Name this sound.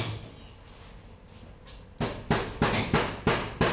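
hammer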